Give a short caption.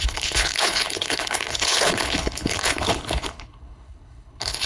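Foil trading-card pack wrapper being torn open and crinkled by hand.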